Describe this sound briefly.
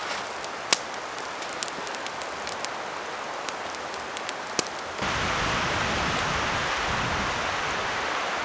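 Campfire crackling, with a few sharp pops over a steady hiss.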